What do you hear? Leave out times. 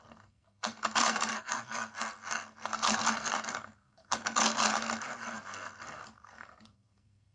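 Small brushed DC motor spinning a homemade truck chassis's drive shaft, plastic differential and wheels: two short runs that wind down.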